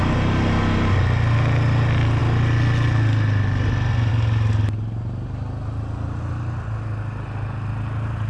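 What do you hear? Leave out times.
ATV engine running under way, its pitch rising and falling with the throttle.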